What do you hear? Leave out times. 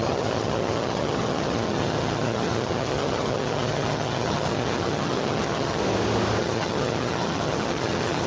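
Fast, shallow river water rushing over a rocky riffle: a steady, even rushing noise.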